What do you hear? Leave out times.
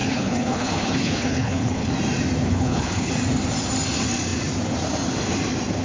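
Florida East Coast Railway freight cars rolling steadily past at close range, with the rumble of wheels on rail and squealing wheels. Over it, the grade crossing's Safetran and Western-Cullen bells ring in a regular beat.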